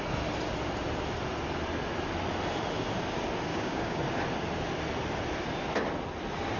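Boeing 737-800's CFM56 jet engines running at low power with a steady rumble as the airliner rolls out along the runway after landing. A sharp click about five and a half seconds in.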